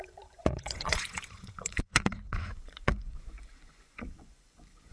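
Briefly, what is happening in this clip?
Kayak paddling: water splashing and lapping with paddle strokes, heard from water level.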